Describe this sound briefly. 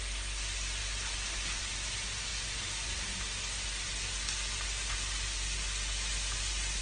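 Chopped onions simmering in white wine in a nonstick frying pan on an electric hob, giving a steady soft sizzle, with a low steady hum underneath.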